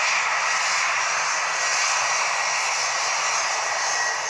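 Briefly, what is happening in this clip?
Jet airliner engines running loud and steady close by: a broad rush with a high whine on top.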